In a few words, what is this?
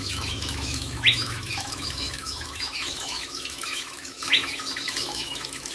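water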